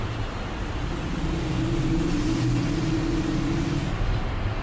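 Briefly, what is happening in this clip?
Street traffic: cars passing one after another on the road beside the walkway.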